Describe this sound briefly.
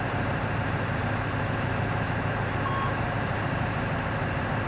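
Heavy machine engine running steadily with a low hum as the swing-wheel assembly of an SW300 swing-wheel low loader closes.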